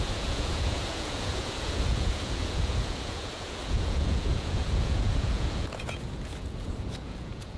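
Strong wind gusting through the trees and buffeting the microphone with a heavy low rumble. About five and a half seconds in it gives way to quieter close-up handling of a soft cooler bag, with a few light clicks and rustles.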